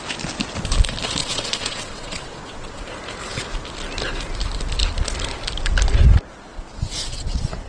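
A dog's paws scrabbling and running on gravelly dirt, a quick patter of small crunches, over a low rumble that builds and then cuts off suddenly near the end.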